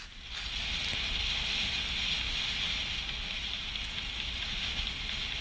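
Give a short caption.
Wind and rushing water on a Sigma 33 sailing yacht under way in strong wind.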